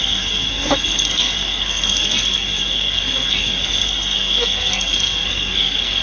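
Natural ambience: a steady high-pitched insect drone with trains of rapid chirping pulses above it, and a few short bird chirps scattered through.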